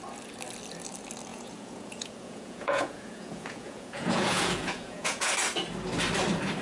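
A measuring cup is set down on a wooden board with a sharp knock about two and a half seconds in. Then a metal spoon stirs thick sourdough starter in a glass jar in several bursts, with a knock against the glass near the end.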